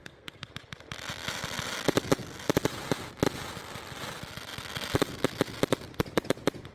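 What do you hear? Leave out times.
A Nightcrawler 100-shot firework cake firing in rapid clusters of sharp launch and burst bangs, with a hiss of breaking stars between the volleys.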